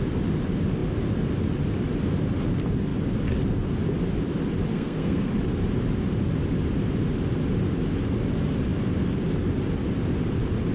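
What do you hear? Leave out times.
Steady, deep rushing of river water pouring over a low-head dam, unchanging throughout.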